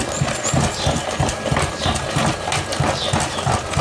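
Wooden spoon stirring and mashing thick maize porridge (xima) in an aluminium pot, knocking and scraping against the pot in a steady rhythm of about three strokes a second.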